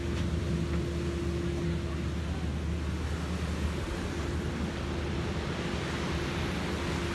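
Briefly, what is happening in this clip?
Cruise boat's engines running steadily with a low rumble and a constant hum, mixed with the rush of the wake and wind on the microphone.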